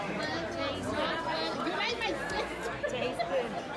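Many voices talking at once, a steady hubbub of dining-room chatter, with no one voice standing out.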